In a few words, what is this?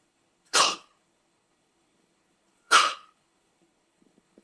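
dog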